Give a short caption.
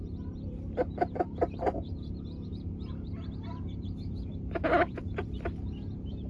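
Broody hens clucking in short runs.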